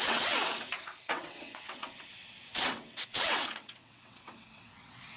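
A handheld power tool spinning a socket on rusty bolts, run in two short bursts: one just after the start and one about two and a half seconds in. Each burst winds down in pitch as the tool lets off, with a few small clicks between them.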